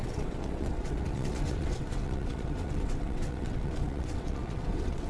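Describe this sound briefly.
Steady engine and road noise inside a diesel motorhome's cab while driving.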